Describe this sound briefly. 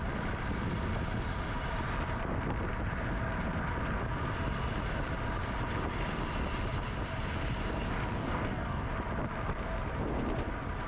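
Steady rush of wind on the microphone of a racing bicycle at about 25 mph, mixed with tyre and road noise.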